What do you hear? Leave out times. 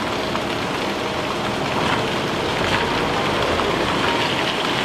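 Steady rushing of a mountain river.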